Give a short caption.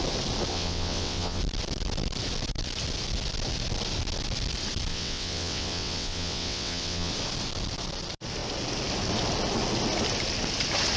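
Heavy rain pouring down with thunder rumbling during a thunderstorm.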